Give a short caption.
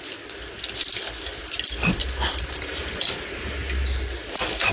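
Light, scattered clicks, taps and rattles of hands and a small tool working among a motorcycle's wiring connectors and hoses.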